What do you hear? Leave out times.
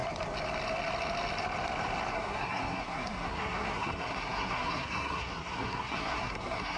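Go-kart engine running at speed under the driver, heard onboard with a steady rush of noise.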